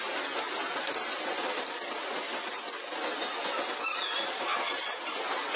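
Repeated high-pitched insect chirps, each about half a second long and coming about once a second, over a steady hiss.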